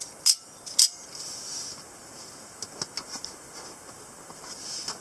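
Scarab D/E automatic out-the-front knives handled: three sharp metallic clicks within about a second, then a few lighter clicks and a soft rustle near the end.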